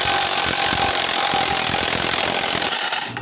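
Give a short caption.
Cordless impact wrench hammering through a 38 mm socket on a truck gearbox shaft to drive the gearbox bearing off.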